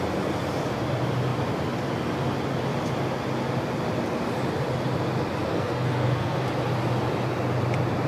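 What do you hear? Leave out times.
Steady in-flight drone of aircraft engines and rushing air.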